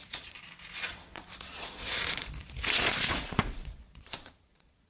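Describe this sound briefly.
Paper instruction booklet being handled and its pages flipped: scattered paper rustling.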